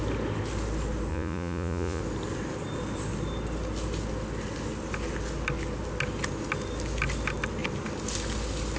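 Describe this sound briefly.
Steady insect buzzing, like flies or bees.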